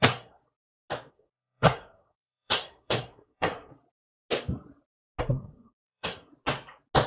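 Sneaker soles striking a concrete floor in a clogging double toe step: about a dozen sharp taps at an uneven, slow pace, some in quick pairs.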